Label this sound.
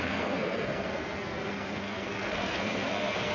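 drone noise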